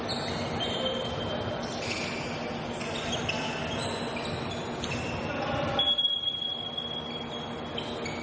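Rubber-soled shoes squeaking in many short, high squeals on a hardwood gym floor as volleyball players shift about, over a steady hum and the echo of a large hall.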